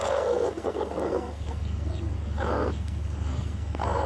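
A broody Aseel hen sitting on eggs gives three rasping calls: a longer one at the start, a short one about halfway, and another near the end, over a steady low hum.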